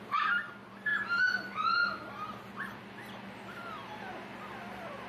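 Black Labrador puppies whining and yipping: a quick run of short high-pitched whines about half a second in, trailing off into a few fainter ones, over a steady low hum.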